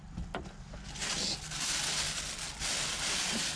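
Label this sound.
plastic bag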